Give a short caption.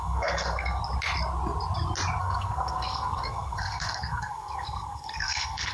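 Stray cats eating dry kibble off stone paving: faint, irregular crunching and clicking, with a few sharper clicks.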